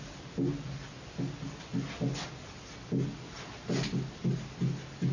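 Marker writing on a whiteboard: a run of short strokes as the symbols go down, with two sharper squeaks about two and three and a half seconds in.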